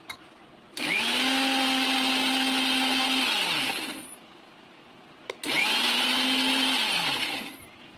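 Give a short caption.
Electric mixer grinder grinding fresh coconut and fried onion to a thick paste in two short pulses.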